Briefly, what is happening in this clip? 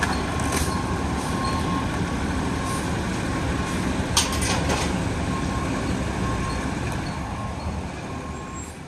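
Concrete mixer truck reversing.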